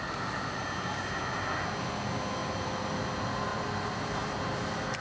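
Tram running along a city street, heard from inside the passenger car: a steady rumble of wheels on rails and running gear with a faint whine, and a short click near the end.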